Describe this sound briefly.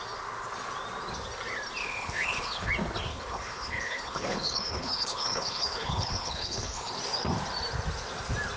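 Small birds chirping and singing throughout.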